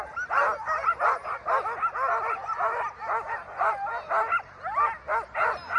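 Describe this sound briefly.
A team of sled dogs on the gangline yelping and barking all at once in a dense, continuous chorus.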